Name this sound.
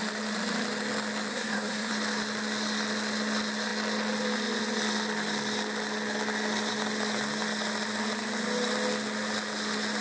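CNC router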